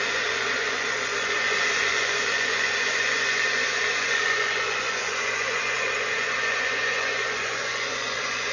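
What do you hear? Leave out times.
Handheld hair dryer running steadily, a rush of air with a high whine, blowing wet acrylic paint across a canvas.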